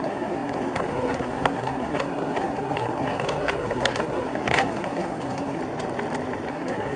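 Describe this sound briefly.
Steady road and engine noise of a car driving on a snow-covered road, heard from inside the cabin.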